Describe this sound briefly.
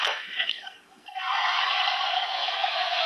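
Open-field outdoor ambience.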